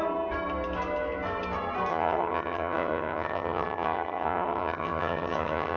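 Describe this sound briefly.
A ring of six church bells (16 cwt, tenor in E) rung full circle by rope in change ringing. The bells strike one after another in rows that step down in pitch, over and over, heard from the ringing chamber below the bells. The tenor is oddstruck, so its blows fall unevenly.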